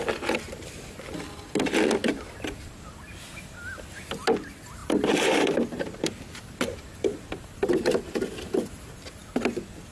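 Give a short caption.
Irregular clicks, taps and crinkles of a thin plastic bottle and bamboo sticks being handled and pushed together.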